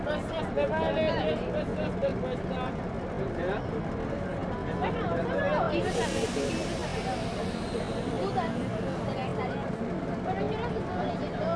Metro, Mexico City, Federal District, Mexico - vagonero del metro